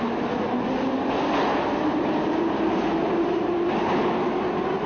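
Moscow Metro train running, a loud steady rumble with a humming tone that dips briefly near the start and then rises.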